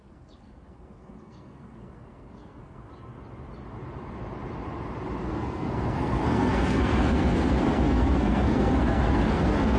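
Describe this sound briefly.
A train passing by.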